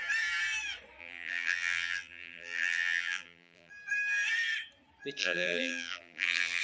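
Two cats fighting, screaming at each other in high, drawn-out yowls that come about once a second, with a lower gliding cry about five seconds in.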